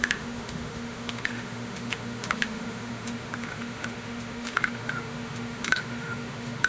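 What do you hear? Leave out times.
Metal spoon clicking and scraping against a plastic blender cup and plastic containers in quick, irregular taps as slushy ice is scooped out and dished up, over a steady low hum.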